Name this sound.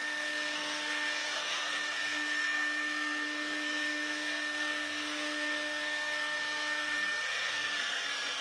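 CNC router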